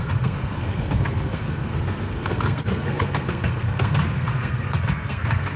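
Miniature railway train running along its track: a steady low rumble from the carriages with frequent irregular clicks and rattles from the wheels and rolling stock.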